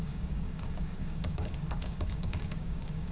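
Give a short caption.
Computer keyboard being typed on at an irregular pace: a scatter of sharp key clicks over a low, steady background hum.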